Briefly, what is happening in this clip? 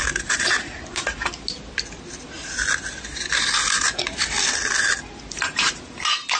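A kitchen knife blade scraping the softened outer layer off water-soaked grey chalk bars. The scraping comes in repeated spells of strokes with short pauses, and light clicks and taps of the blade fall between them.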